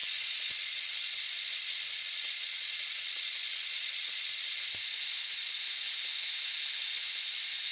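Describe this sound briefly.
Makita trim router on a CNC machine running with a 1/8 inch bit, drilling peg holes.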